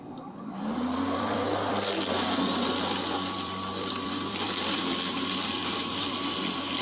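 An 80-volt battery electric lawn mower starts about a second in, its motor whine rising and settling into a steady hum as it runs on the mulching setting through tall wildflower growth. Two brief louder bursts come about two seconds in and near the end.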